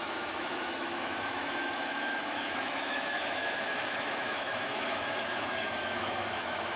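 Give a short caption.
Tatra 813 8x8 trial truck running as it crawls along, its engine sound steady with a thin high whine held over it that drifts slightly in pitch.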